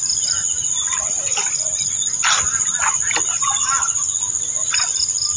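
A steady, high-pitched insect chorus, crickets, with short scattered chirps over it and two soft knocks about halfway through.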